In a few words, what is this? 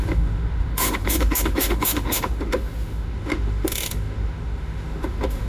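ratchet wrench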